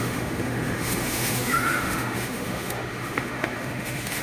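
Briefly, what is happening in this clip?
Thin plastic produce bag rustling as zucchini are handled and bagged, over a steady low hum. A few small clicks.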